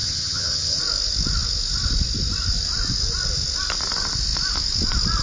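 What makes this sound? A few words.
bird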